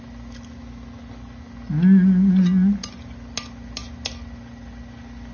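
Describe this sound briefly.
A metal spoon clinking and scraping on a china plate while eating, with several light clicks.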